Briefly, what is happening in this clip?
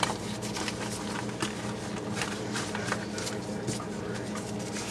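Green rubber gloves being handled and pulled on: rubbery rustling with scattered clicks and snaps.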